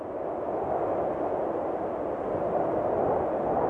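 A rushing noise with no tones in it, swelling steadily louder.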